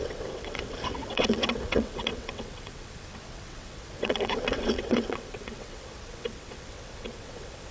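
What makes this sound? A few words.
dry leaves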